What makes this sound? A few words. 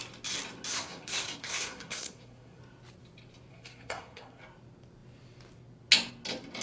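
ratchet wrench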